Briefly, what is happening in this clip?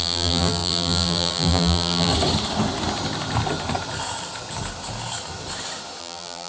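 Roundhouse live steam model locomotive running on tinplate O gauge track: steam hissing over the low rumble of its wheels on the rails.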